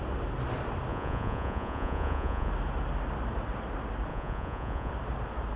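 Steady background noise at a busy railway station entrance, with a deep rumble that swells in the middle.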